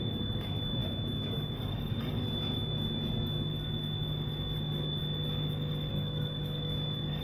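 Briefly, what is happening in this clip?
A steady, unchanging high-pitched tone, with a low hum and room noise beneath it.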